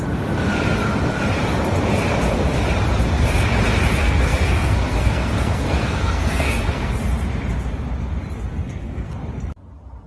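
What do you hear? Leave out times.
An ICE high-speed train passing close by on a railway bridge: a steady rush of wheels on rails and coaches going by.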